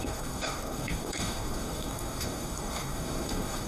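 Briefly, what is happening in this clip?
Metal chopsticks clicking and tapping against a plate as pieces of raw beef are picked up.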